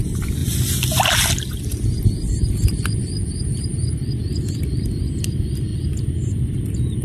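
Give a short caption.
Hands disentangling a crab from a nylon fishing net in shallow water: soft rustling of net and wet grass.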